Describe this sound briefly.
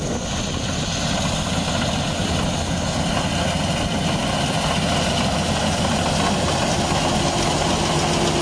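Kubota DC-93G rice combine harvester running while harvesting, its diesel engine and threshing drives making a loud, steady mechanical drone.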